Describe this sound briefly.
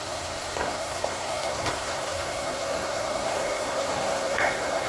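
Mellerware glass electric kettle heating water: a steady hiss that slowly grows louder as the water nears the boil. A few light clicks come through.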